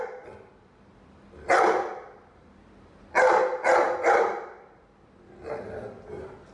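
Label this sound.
dog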